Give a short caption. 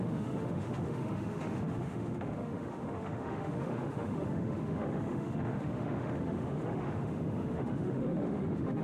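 Passenger train running, with a steady rumble and wind rushing past the open carriage window.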